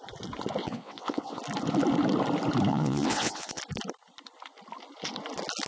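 Sea water sloshing and bubbling around a camera dipping through the surface and just under it, muffled as heard underwater, with small crackles throughout and a louder churning, bubbly rumble about one and a half to three and a half seconds in.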